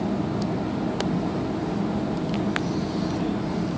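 Steady low background rumble with a few faint, sharp clicks as fingers handle a smartphone and fit a small plug-in adapter at its charging port.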